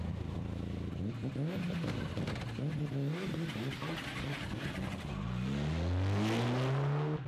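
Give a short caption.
Rally cars driven hard past the roadside one after another, their engines revving high and dropping again and again with gear changes and lifts off the throttle, with tyres skidding on loose gravel.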